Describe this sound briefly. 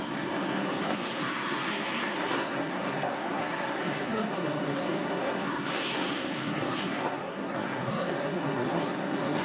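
Sawmill lumber-handling machinery running: chain conveyors and rollers carrying boards, a loud steady clatter of metal and wood. Short squealing tones rise out of it now and then.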